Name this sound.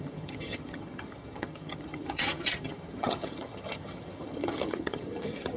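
clicks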